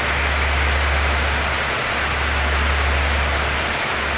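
Very heavy rain pouring down: a steady, dense hiss of falling rain, with a steady low rumble underneath.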